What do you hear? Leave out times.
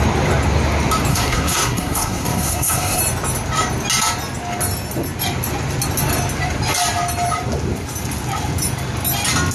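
Steel lifting chains clinking and jangling as they are unhooked from concrete floor planks and swing from a crane spreader beam.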